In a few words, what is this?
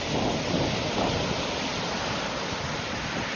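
noise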